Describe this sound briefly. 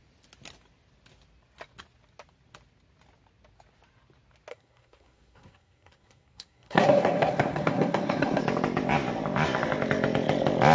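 Gas chainsaw clearing brush at the base of a tree.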